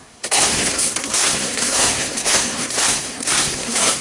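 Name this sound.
machine gun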